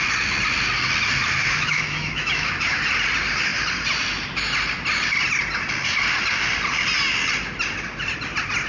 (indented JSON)
{
  "title": "Kortenbos, Den Haag, Nederland - Jackdaws gathering",
  "date": "2015-03-22 19:05:00",
  "description": "This is the daily ritual of Jackdaws gathering before going to sleep.",
  "latitude": "52.08",
  "longitude": "4.31",
  "altitude": "7",
  "timezone": "Europe/Amsterdam"
}